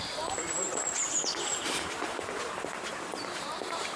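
Footsteps on a paved path, about two a second, from someone walking steadily. Birds sing over them in high, thin whistled phrases, one falling away about one and a half seconds in.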